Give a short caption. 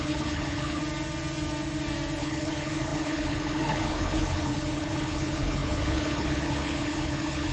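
Small folding quadcopter drone hovering low, its propellers making a steady whirring buzz that holds nearly the same pitch throughout.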